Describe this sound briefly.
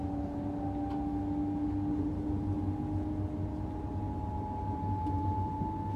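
ICE 3 high-speed electric train heard from the front passenger lounge while running: a steady low rumble of wheels on track, with the whine of the electric traction motors climbing slowly in pitch as the train picks up speed.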